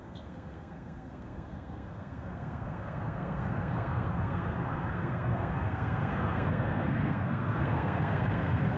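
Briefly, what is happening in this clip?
Jet aircraft engines running on the airfield.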